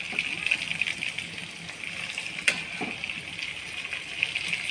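Marinated chicken legs sizzling in oil in a steel pan: a steady crackling hiss. A metal spatula gives one sharp clink against the pan about two and a half seconds in.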